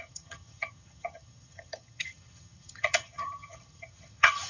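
Irregular light metallic clicks and taps of a hand tool working a drain plug loose on a Mud Buddy mud-motor transmission housing, two or three a second. A brief rustling burst comes near the end.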